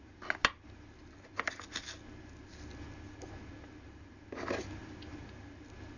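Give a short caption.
Small wooden chopsticks clicking and tapping against a little plastic container while coating a miniature cutlet in breadcrumbs.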